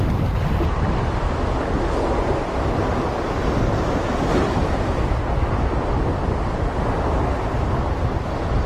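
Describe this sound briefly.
Wind buffeting the microphone over the steady wash of surf, with the hiss of the water swelling a few times as waves come in.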